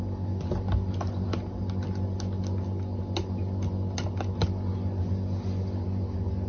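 Scattered small plastic clicks and taps as fingers handle and press on a Sony Walkman cassette player's casing and lid, irregular and most frequent about a half to four and a half seconds in, over a steady low hum.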